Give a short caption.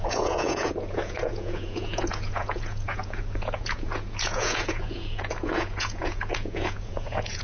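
Close-miked mouth sounds of a person eating soft food: chewing and biting.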